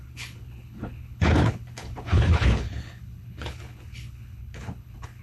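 A 3D-printed plastic hive section being tipped up and set on its side on a wooden workbench: two short scraping knocks about a second and a half and two and a half seconds in, followed by light clicks of plastic parts being handled.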